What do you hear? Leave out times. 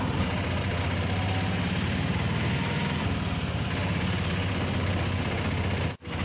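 Auto-rickshaw's small engine running steadily as it drives, heard from inside the open cabin.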